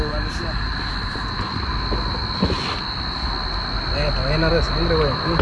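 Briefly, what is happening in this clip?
Men talking quietly in the background over the steady high-pitched trill of night insects.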